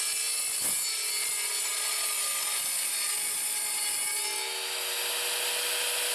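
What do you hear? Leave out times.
Evolution R210SMS sliding mitre saw's 1500-watt motor driving its multi-purpose blade through 50 mm mild steel box section: a steady motor whine under a shrill metal-cutting screech.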